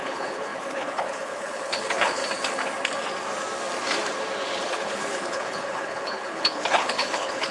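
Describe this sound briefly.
Chairlift machinery running: a steady mechanical hum with irregular clacks and rattles.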